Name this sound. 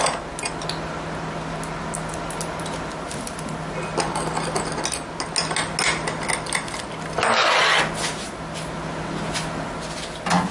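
frying pan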